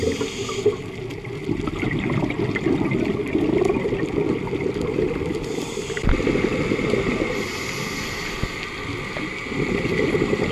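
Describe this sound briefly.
A scuba diver breathing through a regulator underwater, heard through a waterproof camera housing.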